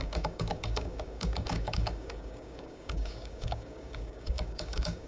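Typing on a computer keyboard: an irregular run of key clicks as a web address is typed.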